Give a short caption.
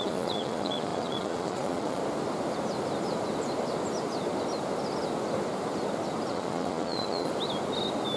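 Male blue-and-white flycatcher singing.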